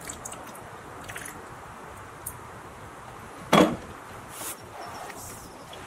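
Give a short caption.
Gravity-feed paint spray gun hissing in short trigger bursts as it sprays paint.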